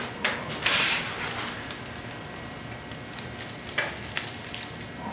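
Twine being pulled tight around the bundled broomcorn of a broom: a brief rasping rustle about a second in, followed by a few scattered small clicks and creaks from the straw and twine.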